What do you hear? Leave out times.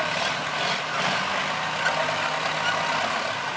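Farm tractors fitted with hydraulic grab loaders, their engines running steadily as they work.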